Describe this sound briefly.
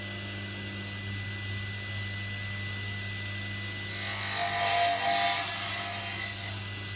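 Table saw running with a steady hum and a thin whine.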